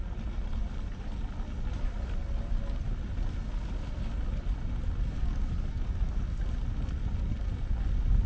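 Wind rumbling steadily on the microphone of a camera riding along on a moving bicycle, a low rough noise that swells slightly near the end.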